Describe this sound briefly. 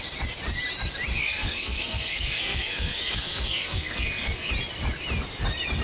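Birds chirping and singing in repeated bursts over a dense, steady low pulsing rumble.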